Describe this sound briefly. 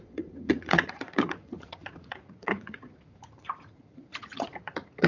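Computer keyboard keys tapped in an irregular run of sharp clicks, typing a division into a calculator.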